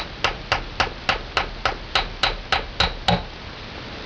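A mallet tapping a steel pin punch about a dozen times at an even pace, three to four taps a second, driving a pin out of a Springfield 1911 pistol frame.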